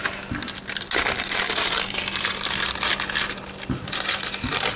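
Small plastic hardware bag crinkling in gloved hands as it is opened and rummaged through, in irregular crackles with the sharpest one about a second in.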